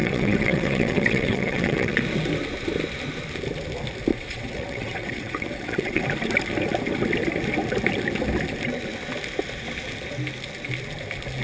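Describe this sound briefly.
Underwater sound of a scuba dive, muffled through the camera's waterproof housing: gurgling and rumble of exhaled regulator bubbles swelling and fading, over fine crackling.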